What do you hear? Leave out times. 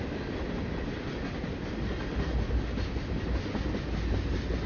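Freight train cars rolling past: steady noise of steel wheels on rail.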